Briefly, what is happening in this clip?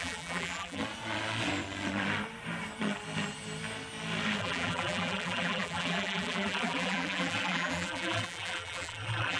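Align T-Rex 450 Pro electric RC helicopter flying 3D manoeuvres, its HK-2221-6 brushless motor and rotor blades running hard.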